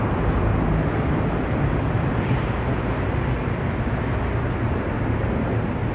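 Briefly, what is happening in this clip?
Steady rushing outdoor noise with a low hum underneath, even throughout with no distinct events.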